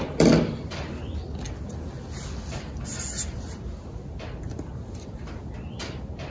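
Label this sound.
marker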